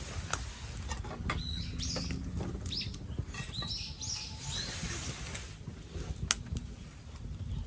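A few short, high chirps of small birds through the middle, over a steady low rumble, with several sharp clicks.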